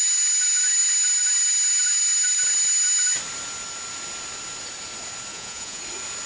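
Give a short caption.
Jointer of a combination saw-planer machine running with a steady high whine. Four stretches of rougher cutting noise come as hardwood boards are fed over the cutter head to square their edges.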